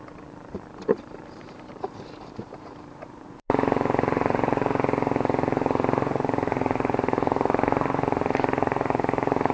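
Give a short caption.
A few faint clicks.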